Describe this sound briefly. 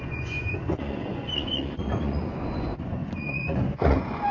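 Automated side-loader garbage truck running.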